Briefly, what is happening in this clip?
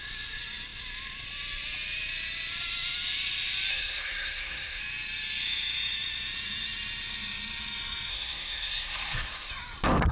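Zipline trolley pulleys running along a steel cable: a hissing whir with a whine that slowly rises in pitch and grows louder as the rider gathers speed.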